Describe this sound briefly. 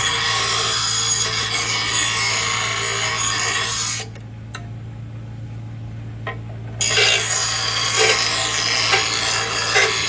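Bench grinder running with a steady motor hum while a steel garden-shears blade is ground against its wheel, a harsh hissing rasp as the blade is sharpened.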